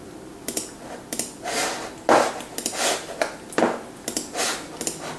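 A scatter of small clicks and taps mixed with short rustling sounds, as of objects being handled on a desk. One sharp tap a little over two seconds in is the loudest, and a second strong one follows about a second and a half later.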